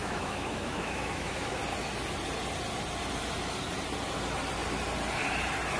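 Industrial vacuum cleaner built for collecting shot-blast steel shot, running with a steady rush of suction as its floor nozzle is pushed over a concrete floor.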